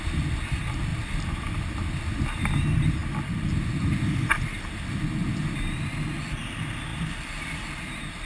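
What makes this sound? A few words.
wind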